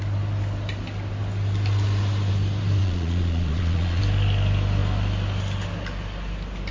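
A low, steady engine hum, like a motor vehicle running close by, that swells and then fades about five and a half seconds in. Faint clicks of cutlery on plates sound over it.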